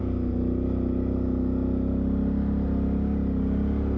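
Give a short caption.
Can-Am Outlander XMR 850 ATV's V-twin engine running steadily while riding.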